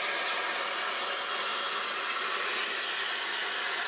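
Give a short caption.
PlasmaCam CNC plasma cutter cutting 2 mm 316 stainless steel sheet.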